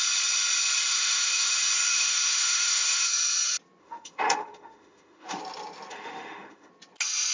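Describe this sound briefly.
Metal lathe running with a carbide turning tool cutting the spinning rod: a steady high-pitched hiss and whine.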